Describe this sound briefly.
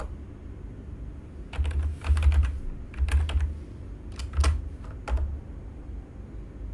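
Computer keyboard being typed on in several short bursts of keystrokes, each with a dull thud under the clicks.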